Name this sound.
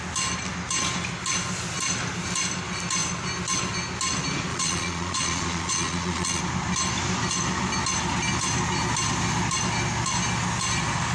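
crossing bell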